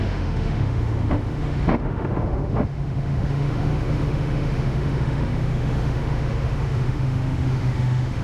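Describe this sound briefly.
ATV engine running steadily at trail-riding speed, its pitch dipping and rising now and then.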